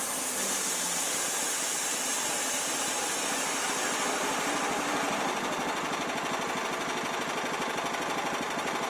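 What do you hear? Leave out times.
Homemade bandsaw sawmill, driven by a 13 HP gasoline engine, running steadily under load as its band blade cuts along a log with a loud high hiss.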